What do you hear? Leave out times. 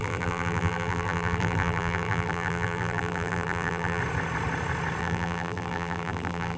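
A 2003 BMW X5's 4.4-litre V8 idling steadily. There is no noise from the secondary air injection pump, now that its disconnected hose has been reconnected.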